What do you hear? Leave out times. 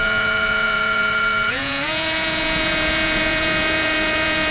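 Model aircraft's motor and propeller heard from the onboard camera.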